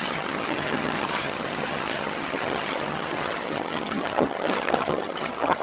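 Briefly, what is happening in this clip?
Shallow river rushing steadily over a stony bed as a black Labrador wades through the current.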